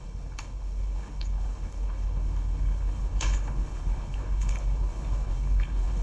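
Hands mixing marinade into raw pork spare ribs in a metal basin, with scattered light clicks and taps, the sharpest about three seconds in, over a low steady hum.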